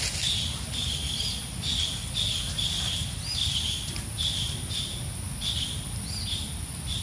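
Small creature chirping outdoors: short, high calls repeated steadily, two or three a second, some with a quick upward flick, over a low rumble.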